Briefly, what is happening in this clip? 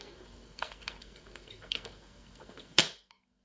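Spring-powered airsoft bolt-action sniper rifle being worked with no BB loaded in an air-seal test of its Maple Leaf Autobot hop-up bucking: clicks and knocks of the bolt and action.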